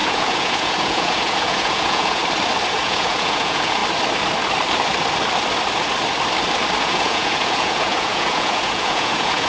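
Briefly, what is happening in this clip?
Shallow water running steadily through a small pond channel, a continuous rushing stream sound.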